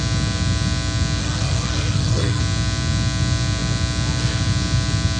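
Steady electrical hum and buzz, made of several fixed tones, coming through the microphone and sound system while nobody speaks.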